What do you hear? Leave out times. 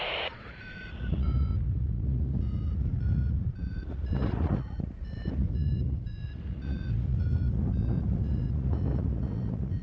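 Paragliding variometer beeping in a steady run of short tones whose pitch steps up and down, the sign of the glider climbing in lift. Wind buffets the microphone underneath.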